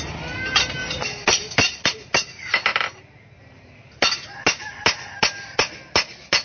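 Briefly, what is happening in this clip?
Hand hammer striking a steel billhook blade on a steel post anvil: sharp, ringing metallic clinks.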